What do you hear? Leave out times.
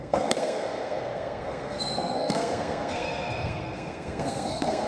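Racketball rally on a squash court.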